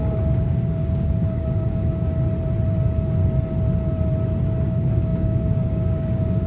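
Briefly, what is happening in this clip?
Steady low rumble of engine and airflow noise inside the cabin of a Boeing 777-200ER climbing after takeoff.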